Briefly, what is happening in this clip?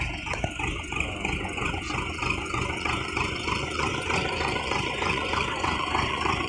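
Belarus farm tractor's diesel engine running with a steady, rattly low beat.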